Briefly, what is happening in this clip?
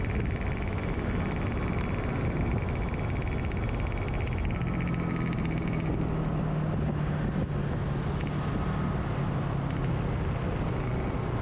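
Motorcycle ridden along a road: steady engine hum under rushing road noise.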